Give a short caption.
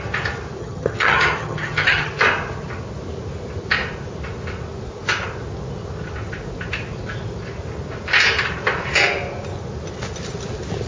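Leather boots stepping and shifting on dry leaf litter: irregular crunches and scuffs, a few in quick pairs.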